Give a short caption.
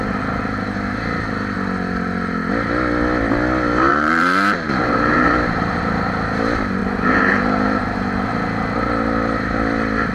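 A Honda CRF150R dirt bike's single-cylinder four-stroke engine being ridden along a trail, its revs rising and falling again and again as the rider accelerates and eases off.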